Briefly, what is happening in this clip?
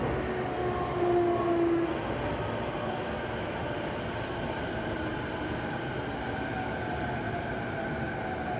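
Running sound inside a Toei 10-300 series subway car moving between stations.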